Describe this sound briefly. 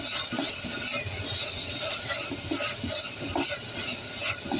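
Tomato pieces sizzling in hot oil in a steel pot while a spatula stirs and crushes them, scraping and tapping against the pot bottom many times.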